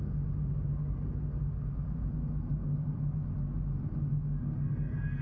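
Steady low rumble of engine and tyre noise inside a Chevrolet Astra's cabin while cruising at about 45 km/h, with a constant low drone.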